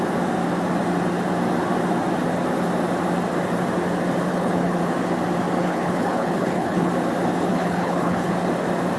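Steady drone of the equipment behind the louvered side grilles of a standing Pacific Surfliner bi-level passenger car: a constant low hum under even fan-like noise.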